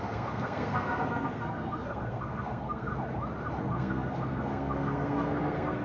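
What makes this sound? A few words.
siren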